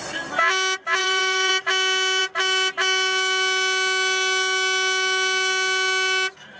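A vehicle horn honks four short toots and then one long steady blast lasting about three and a half seconds, all on a single pitch.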